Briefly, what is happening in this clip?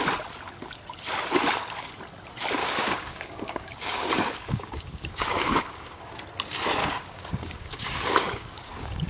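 Muddy ditch water bailed out with a bucket.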